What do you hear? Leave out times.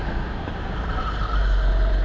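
Go-kart engine heard from on board during a lap, its pitch rising and falling again and again as the driver accelerates on the straights and lifts for the corners, over a heavy low rumble.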